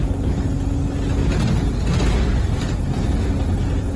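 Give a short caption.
Inside a single-deck Stagecoach London Alexander Dennis Enviro200 bus on the move: a steady engine and road drone, with a whining tone that steps and shifts in pitch as the bus changes speed.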